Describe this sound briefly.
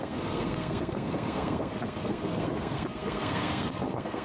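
Truck engine running steadily to drive the digger derrick's hydraulics, with a faint steady hydraulic whine over it as the boom is worked.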